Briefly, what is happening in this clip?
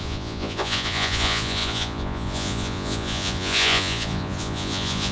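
Hand food preparation at a crepe stall: scattered knocks and clinks of a spatula, spoon and containers over a steady low hum, with a few louder knocks and some soft rustling as fruit and cornflakes are laid on the crepe.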